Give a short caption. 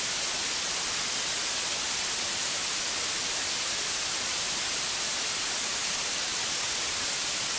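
Loud, steady hiss of static-like white noise, unchanging throughout, with no tones or separate events.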